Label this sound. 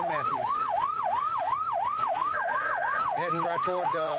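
police siren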